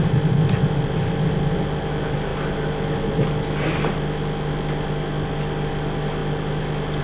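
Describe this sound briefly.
Steady low hum of background noise.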